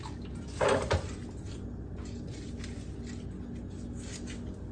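Two quick knocks close together about a second in as something is handled at the kitchen sink, over a faint steady hum.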